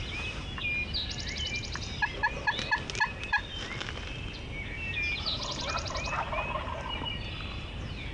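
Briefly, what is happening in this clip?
Eastern wild turkey gobblers gobbling again and again.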